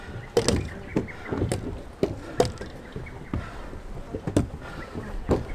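Hikers' steps on a steep mountain trail: irregular knocks and scuffs, a few to the second, with the sharpest knocks about half a second in and again near the end.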